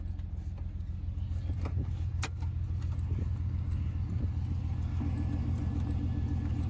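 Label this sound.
truck engine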